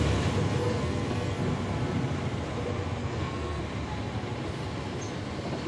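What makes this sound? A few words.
bus engine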